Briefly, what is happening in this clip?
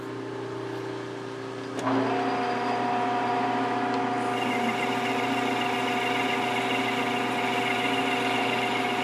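Metal lathe: a couple of sharp clicks.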